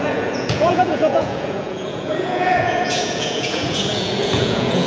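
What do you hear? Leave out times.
Basketballs bouncing on an indoor court, echoing in a large hall, over steady chatter of players and spectators.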